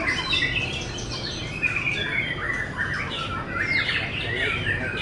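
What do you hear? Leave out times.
White-rumped shamas (murai batu) singing in contest cages: a dense, unbroken stream of quick whistles, chatter and harsh notes that rise and fall, with several birds overlapping.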